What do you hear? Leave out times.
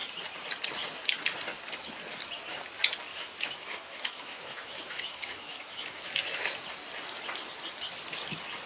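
Eating by hand: irregular small clicks and smacks of chewing, and of fingers mixing rice and curry on banana leaves.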